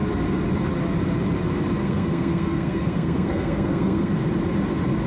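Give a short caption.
Boeing 737-800's CFM56-7B turbofan engines running at low taxi power, heard from inside the cabin.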